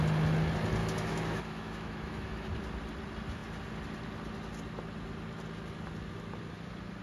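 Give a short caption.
A John Deere tractor's diesel engine running.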